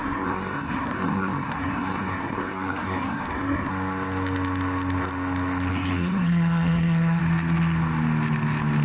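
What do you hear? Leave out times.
Engine and propeller of a Piper plane in flight, heard through a camera mounted on its wing.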